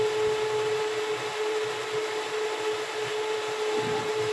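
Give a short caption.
Steady machine hum with one constant pitched tone and an even whirring noise over it, unchanging throughout.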